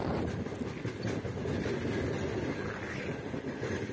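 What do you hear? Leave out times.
Open-top freight wagons of a heavy freight train rolling past close by.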